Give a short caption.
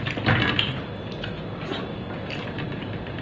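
Eating by hand from a steel plate: fingers scraping and picking at rice and fried food on the metal plate, with wet chewing and mouth sounds. Irregular small clicks and scrapes, with a few louder taps.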